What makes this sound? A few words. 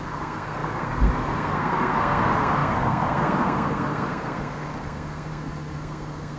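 ambient noise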